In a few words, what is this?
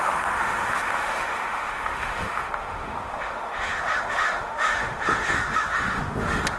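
crow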